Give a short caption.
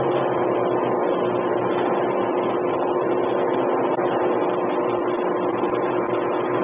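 A steady hum of a few held tones over an even hiss, unchanging.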